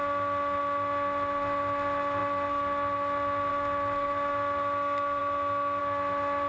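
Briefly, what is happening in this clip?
The electric pusher motor and propeller of a HobbyKing Bixler RC glider, heard from a camera mounted on the plane: a steady, high whine with wind noise underneath.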